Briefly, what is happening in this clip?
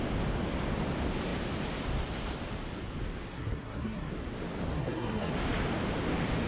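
Surf breaking and washing up a stony beach, swelling and easing.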